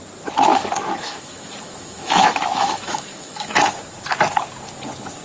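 Branches and twigs of a fallen tree cracking and rustling, four or five sharp snaps a second or so apart, as a fishing rod is jabbed and shaken in the brush to free a snagged lure.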